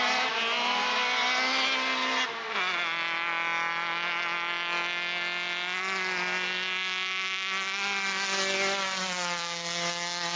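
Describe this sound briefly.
Race car engine driven hard up a gravel hillclimb road. The pitch rises through each gear and drops at several gear changes.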